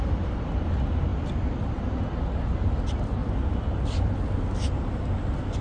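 Steady low rumble of outdoor city background noise, with a few faint high ticks scattered through it.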